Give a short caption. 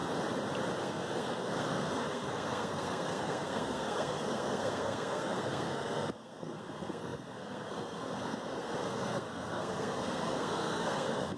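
Sea waves breaking and washing up the shore: a continuous rush of surf.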